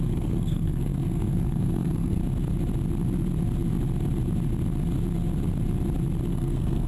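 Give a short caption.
Steady cabin noise of a Boeing 777-300 climbing after takeoff: a loud low rumble of engines and rushing air heard through the cabin, with a faint steady whine above it.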